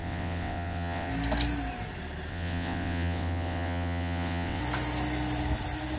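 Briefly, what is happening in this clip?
Genie GTH-5519 telehandler's diesel engine running under load while carrying a car body on its forks. Its pitch dips and comes back up several times as the throttle changes.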